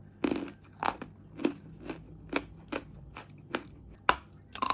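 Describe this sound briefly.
Lump of chalk being bitten and chewed close to the microphone: a quick, irregular run of sharp, dry crunches.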